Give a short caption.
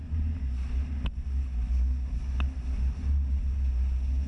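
Jet ski engine running at speed over rushing water, a steady low drone.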